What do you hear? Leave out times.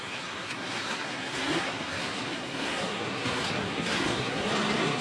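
Double-stack container train's well cars rolling past at close range: a steady rumble of steel wheels on rail with clicking over the rail joints.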